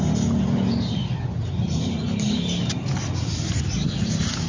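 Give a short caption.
Small birds chirping faintly over a low steady rumble.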